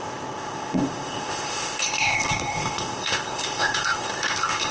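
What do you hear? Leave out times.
Metal teaspoon stirring granulated sugar in a small glass bowl, clinking and scraping against the glass so the bowl rings. A couple of single taps come first.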